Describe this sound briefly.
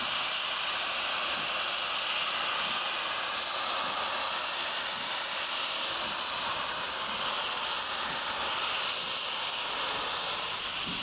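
Steam locomotive LMS Princess Royal class 6201 Princess Elizabeth hissing steam loudly and steadily as it starts away, with white steam pouring from its front end.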